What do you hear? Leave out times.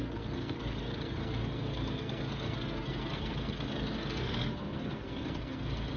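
An engine idling steadily, a low even drone with no revving.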